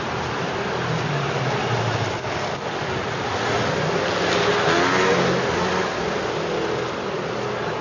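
Street traffic in a narrow street: a motor vehicle's engine runs close by, building to its loudest about halfway through and then easing off, over general street noise.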